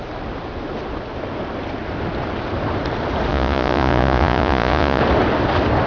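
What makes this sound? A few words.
ocean waves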